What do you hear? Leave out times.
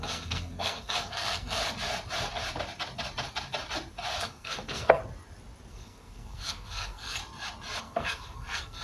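Round bristle paintbrush scrubbing paint onto a lampshade in quick, uneven strokes, a dry rasping brush-on-shade sound.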